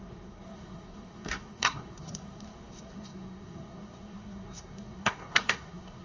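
Sharp clicks and taps as small electrolytic capacitors and a slim metal tool are handled on a workbench. There are two clicks a little under two seconds in and a quick run of three about five and a half seconds in, over a steady low electrical hum.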